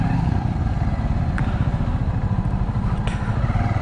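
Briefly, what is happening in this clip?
Bajaj Avenger 220 motorcycle's single-cylinder engine running steadily while riding on the road.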